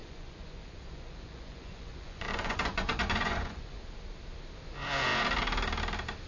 World Listening Day: Mud village, North of Holland - Windy Mud village, tree scraping in tree hut.
Schoorl, Netherlands